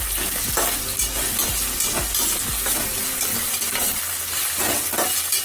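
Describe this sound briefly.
Chopped onions, tomatoes and green beans sizzling in hot oil in a pan while being stirred.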